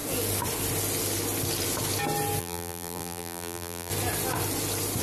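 Chopped onion frying in oil in a steel pot, with a steady sizzle. A few sharp metal clicks from a utensil against the pot, one of them ringing briefly about two seconds in.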